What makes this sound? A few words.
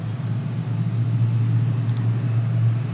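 rumble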